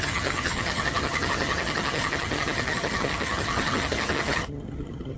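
Plastic protein shaker bottle shaken hard to mix a scoop of whey isolate powder, making a fast, continuous rattling churn that stops abruptly about four and a half seconds in.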